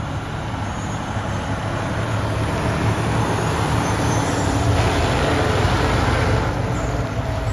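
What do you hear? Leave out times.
Fire truck driving past.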